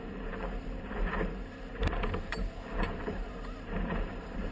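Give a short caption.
Motorboat under way through choppy water: the engine runs steadily while the hull slaps against the waves.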